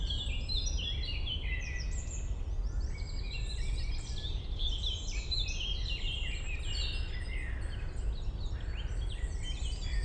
Königsheide, Berlin - spring morning ambience
Königsheide, Berlin, spring morning forest ambience at the pond, distant city sounds
(Sony PCM D50 DPA4060)
Berlin, Germany